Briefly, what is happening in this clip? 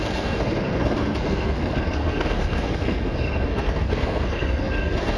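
Freight train cars (tank cars and gondolas) rolling past close by: a steady rumble of steel wheels on rail with clickety-clack over the rail joints. Two faint steady high tones run underneath.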